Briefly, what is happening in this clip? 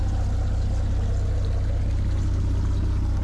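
Fishing boat's engine idling: a steady low rumble that does not change.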